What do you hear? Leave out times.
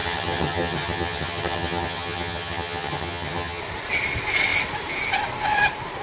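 Mat '54 'Hondekop' electric multiple unit passing along the track.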